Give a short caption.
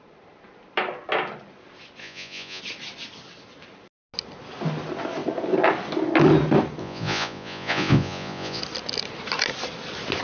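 Cellophane-wrapped cardboard boxes of small firecrackers being handled.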